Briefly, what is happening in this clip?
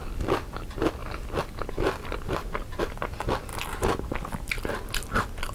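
Close-miked eating by hand: steady chewing with many small crisp crunches and wet mouth sounds, from rice mixed with dal and crisp fried potato strips.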